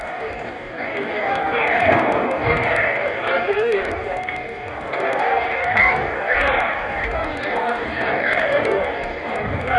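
Players' shouts and calls carrying across a large indoor hall, with one sharp knock about five and a half seconds in.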